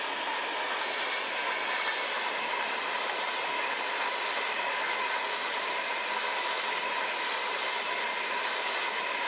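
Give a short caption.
A passenger train passing close by.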